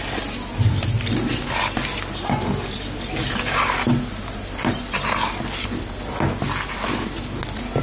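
Hand whisk stirring thick chocolate cake batter in a bowl: a soft swishing, broken by several sharp clicks as the whisk knocks against the side of the bowl.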